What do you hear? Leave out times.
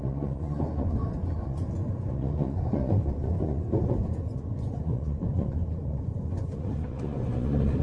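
Passenger train running along the track: a steady low rumble with scattered light clicks from the wheels and rails.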